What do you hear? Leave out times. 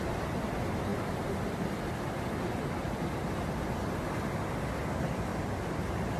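Standing river wave: fast water churning into white water, a steady, unbroken rush.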